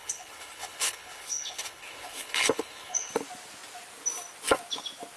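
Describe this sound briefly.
Large cleaver chopping potato on a wooden board.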